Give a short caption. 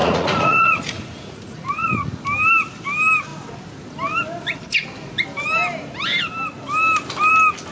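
Infant long-tailed macaque crying.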